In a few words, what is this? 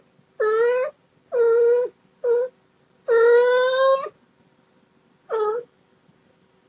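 kitten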